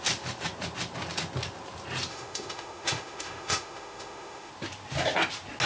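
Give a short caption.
Knife sawing through a baked brioche loaf, a series of short crackling strokes through the crust.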